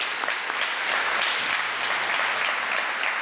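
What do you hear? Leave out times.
Audience applauding, a steady spread of many hands clapping.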